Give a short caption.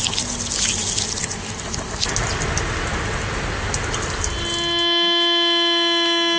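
Water running and splashing, an uneven hiss.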